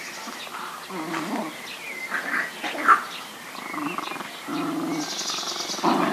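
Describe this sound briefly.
Jack Russell terrier puppy and adult dog growling as they play-fight, in short spells.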